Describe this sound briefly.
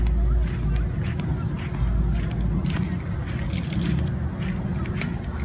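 Wind gusting on the phone's microphone, with footsteps on wet sand and small waves lapping at the shoreline.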